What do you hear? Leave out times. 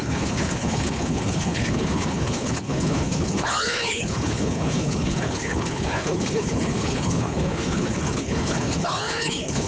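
Children's fairground carousel ride running: its cars rumble steadily around a circular rail track amid crowd chatter.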